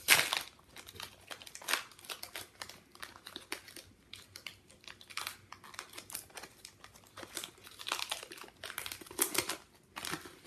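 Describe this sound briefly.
Foil wrapper of a Pokémon booster pack being torn open and handled.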